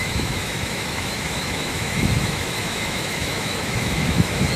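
Steady wind and heavy rain in a tropical storm, the wind buffeting the microphone with a low rumble that swells about two seconds in and again past four seconds.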